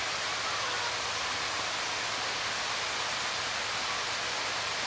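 Steady rushing outdoor background noise, with faint bird calls about a second in and near the end.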